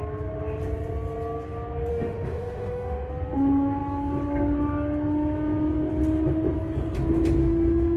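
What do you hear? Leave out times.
Electric passenger train heard from inside the carriage while it accelerates: a steady low rumble of wheels on track under the whine of the traction motors. The whine starts as a few steady tones.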